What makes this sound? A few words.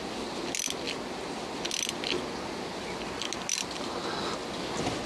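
ratchet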